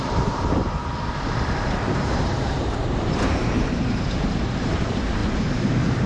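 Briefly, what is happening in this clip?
A boat's engine running under way, its note shifting now and then, with a steady rush of wind and water against the hull.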